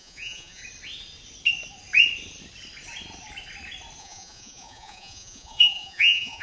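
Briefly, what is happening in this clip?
Many small birds chirping.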